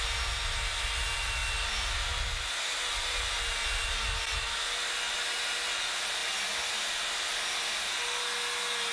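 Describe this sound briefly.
Angle grinder with a twisted-knot wire wheel spinning up and scrubbing rust off a threaded steel dumbbell bar held in a vise, with heavy rumbling passes as the wheel bites into the bar.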